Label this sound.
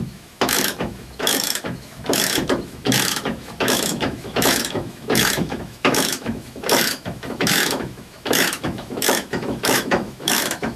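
ratchet wrench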